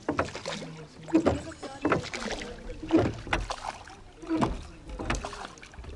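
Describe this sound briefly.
Oars of a rowing boat working in a steady rhythm: a sharp wooden knock with a short creak at each stroke.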